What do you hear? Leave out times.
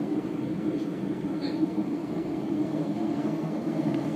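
A steady, unchanging mechanical drone, such as a motor or engine running, with a few faint clicks over it.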